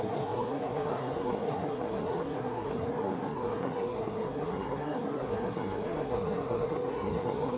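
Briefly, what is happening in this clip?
Passenger train running, heard from inside the carriage: a steady rumble of rolling noise with a constant hum.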